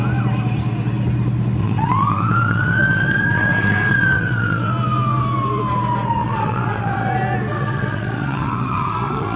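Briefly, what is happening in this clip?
Emergency-vehicle sirens wailing, several overlapping slow rising and falling sweeps with a few quick yelps early on, over a steady low drone of vehicle engines.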